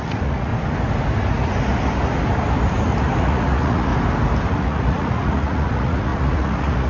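Steady rumble of city traffic in the street, an even wash of noise with no distinct events.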